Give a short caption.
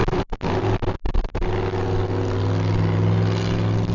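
Monster truck engine running very loud, repeatedly revving up and easing off.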